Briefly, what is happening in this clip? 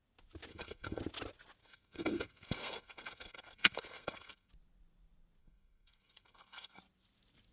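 Packaging rustling and crinkling as small parts are handled and lifted out of a foam-lined cardboard box.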